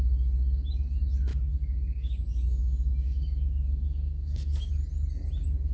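Small birds chirping and twittering in reeds over a steady low rumble, with a few faint clicks.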